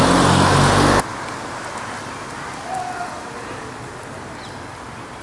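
A car passing close by, its engine hum and tyre noise loud, then cut off abruptly about a second in. After that comes quiet street ambience with one faint, short chirp.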